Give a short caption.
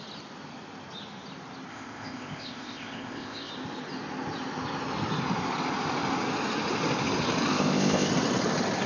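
A car passing on the road, its tyre noise fading away.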